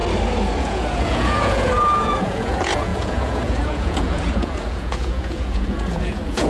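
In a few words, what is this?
car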